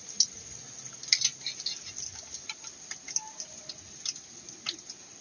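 Battered kangkong leaves frying in oil in a wok over a low flame: a faint steady sizzle with scattered small pops and ticks.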